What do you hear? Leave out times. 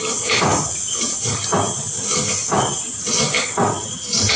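A metal spoon clinking and scraping against a small pot as melted crayon wax is scooped out.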